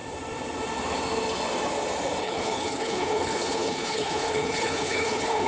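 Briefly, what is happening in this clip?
JR 485 series electric multiple unit passing close by on the rails.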